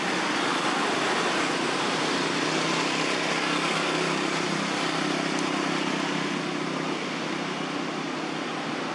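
A motor vehicle's engine and road noise, swelling to a peak about three and a half seconds in and then easing back to a steady drone.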